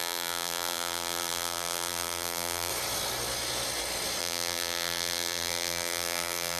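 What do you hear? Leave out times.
Festool track saw running steadily under load as it rips lengthwise through a thick black walnut slab along its guide rail.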